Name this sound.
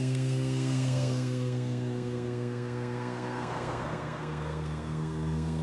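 engine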